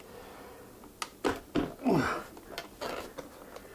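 Hard plastic knocking and clicking as a 40V battery in a homemade adapter is pushed down into a dethatcher's battery compartment: two or three sharp clicks about one and a half seconds in, then quieter rubbing knocks as it seats.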